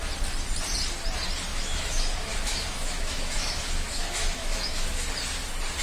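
A small steel bowl being tipped out and scraped by hand onto a steel plate of rice, with scattered faint clinks and scrapes. Small birds chirp in the background over a steady low hum.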